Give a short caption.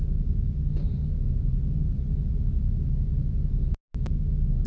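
A steady low rumble and hum.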